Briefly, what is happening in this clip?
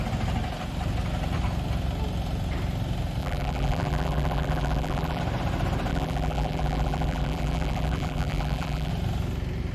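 Diesel engines of demolition plant running steadily: a loud, even drone with no breaks.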